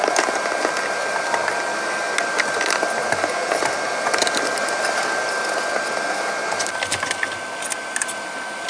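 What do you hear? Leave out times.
Clicks and knocks of corner clamps and wooden boards being handled.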